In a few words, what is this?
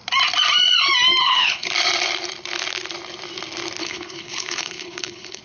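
rooster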